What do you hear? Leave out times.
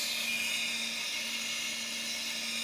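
Knife edge being fine-ground on a water-cooled wet grindstone: a steady hiss of steel on the wet stone over the grinder motor's low hum.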